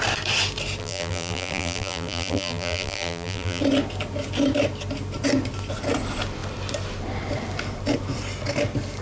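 A knife blade cutting and trimming thin gasket paper fitted on a metal saildrive housing: quiet scraping and rubbing of paper, with many small clicks and a few firmer taps from handling the parts, most of them between about three and five and a half seconds in.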